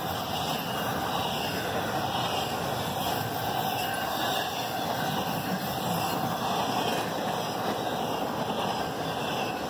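Double-stack intermodal freight cars rolling past close by: a steady roar of steel wheels on rail, unbroken and even in level.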